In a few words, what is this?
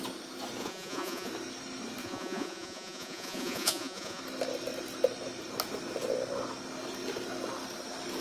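juicer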